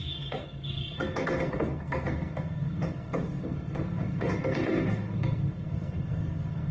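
Pencil scratching and ticking against drawing paper in short, irregular strokes while lettering and drawing lines, over a steady low hum.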